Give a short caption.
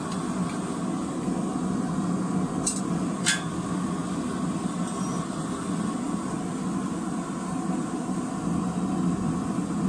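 Forge running with a steady hum and rush.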